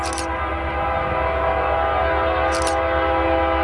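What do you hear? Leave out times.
A diesel freight locomotive's air horn sounds the grade-crossing pattern: two long blasts, a short one, and a final long one. Under it is the locomotive's steady low engine rumble.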